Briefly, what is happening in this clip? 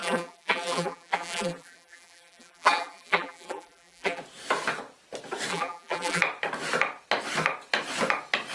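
Hand-tool strokes shaving wood at a workbench, each stroke a short scraping rasp.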